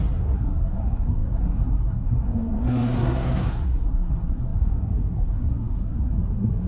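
BMW E92 M3's V8 engine heard from inside the cabin, revving up hard about two and a half seconds in and then pulling steadily. Near the end there is a short, sharp rev blip with a few crackles, as the car drops from third to second gear.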